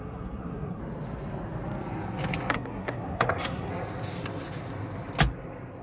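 Plastic dashboard glove box of a 1990 Mitsubishi Delica L300 being handled: a few light clicks and rattles around two to three seconds in, then the lid shut with one loud thump about five seconds in, over a steady low hum.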